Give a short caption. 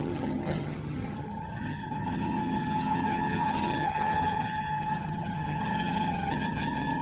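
Harley-Davidson V-twin motorcycle engine revving, its pitch sliding up and down.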